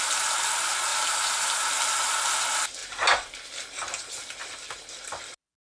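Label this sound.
boiling syrup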